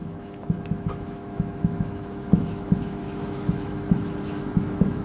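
Marker pen writing on a whiteboard: a string of short, quiet strokes and taps as words are written out.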